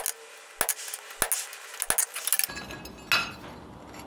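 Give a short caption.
Hand hammer tapping a small chisel to cut whisker lines into a cold steel cat figurine on the anvil.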